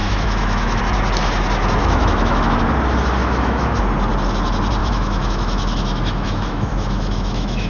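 Felt-tip marker nib rubbing continuously across paper as an area is coloured in with purple, a steady scratchy rubbing.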